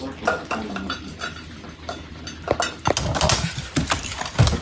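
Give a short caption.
Yorkshire terrier eating dry kibble from a bowl: many small clicks and crunches of kibble against the bowl.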